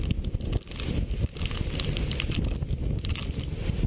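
Hurricane-force wind buffeting the microphone: a loud, gusting rumble that never lets up.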